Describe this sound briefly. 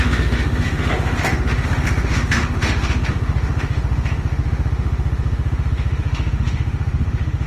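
Case IH tractor's diesel engine running steadily under load as it pulls a roller crimper through a tall standing cover crop.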